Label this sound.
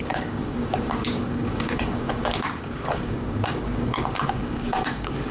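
push-button switch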